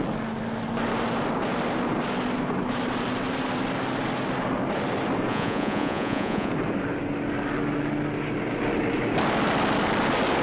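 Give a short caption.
Propeller fighter planes' piston engines droning steadily over a dense rushing noise, the engine note climbing slowly in pitch.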